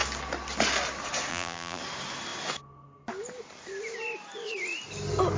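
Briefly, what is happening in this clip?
A pigeon cooing a short run of low hoots, with a smaller bird chirping, after a brief dead silence.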